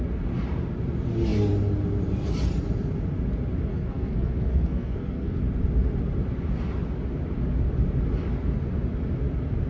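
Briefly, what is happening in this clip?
Steady low rumble of tyres and engine heard from inside a car's cabin while driving on a paved road.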